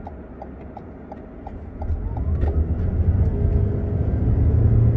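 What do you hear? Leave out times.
Car engine and road rumble heard from inside the cabin.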